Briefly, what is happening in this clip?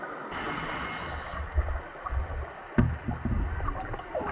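Underwater sound picked up by a camera in its housing: a steady murky water hiss.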